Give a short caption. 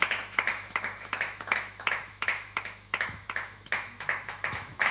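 An audience applauding.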